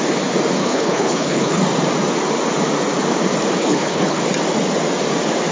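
Shallow river running steadily over rocks and riffles, a constant rush of flowing water.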